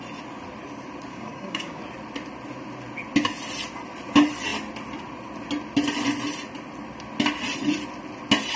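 Stainless steel bowl and pan clinking and scraping as cooked rice is tipped and scraped out of one into the other: a few scattered clicks at first, then irregular clinks and scrapes coming thick and fast from about three and a half seconds in.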